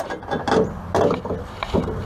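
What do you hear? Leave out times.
Irregular knocks, clicks and rattles of hands working on the inner panel of an open car tailgate around the lock area.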